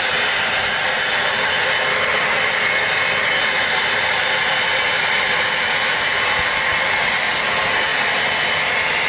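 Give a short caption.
Dry Bar Double Shot Oval blow dryer brush running on hair: a steady rush of hot air with a thin high motor whine.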